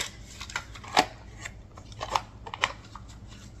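Plastic cassette tapes and their case being handled: a run of small, irregular clicks and scrapes as a cassette is taken out of its case and turned over in the hand.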